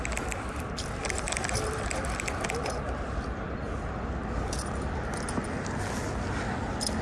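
A scatter of light clicks and rattles, thickest from about one to three seconds in, over a steady low background noise.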